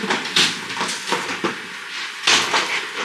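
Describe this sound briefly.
Rolling suitcases and bags being moved and set down on a wooden floor.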